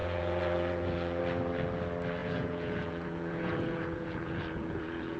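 Zodiac 601XL ultralight's ULPower UL260i engine and propeller droning steadily as the plane flies overhead.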